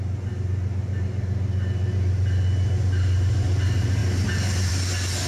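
A Metro-North GE P32AC-DM dual-mode locomotive passing close along the platform, with a steady low drone throughout and faint, short high-pitched squeals. Wheel-on-rail noise swells about four and a half seconds in as the locomotive goes by.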